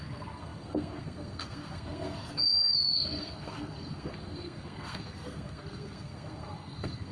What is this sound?
Sound effects > Animals
Magpie Bird sound
This is a magpie sound recorded with mobile.
magpie, bird, chirping